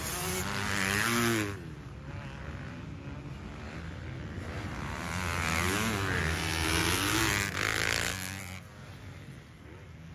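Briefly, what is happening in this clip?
Motocross dirt bike engines revving up and down as the bikes ride round the track, the pitch rising and falling over and over with the throttle.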